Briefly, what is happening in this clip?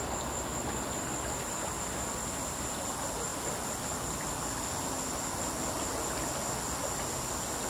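Cicada singing.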